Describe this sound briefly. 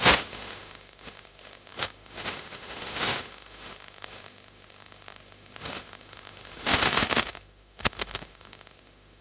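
Bursts of hissing radio static from an analog 5.8 GHz FPV video link, breaking in at irregular moments over a faint steady hum.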